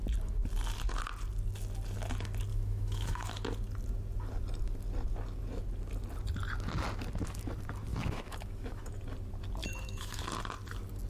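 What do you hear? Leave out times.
Close-miked eating of steamed corn on the cob: bites pulling the kernels off the cob with the teeth, and chewing, heard as irregular short clicks and smacks over a steady low hum.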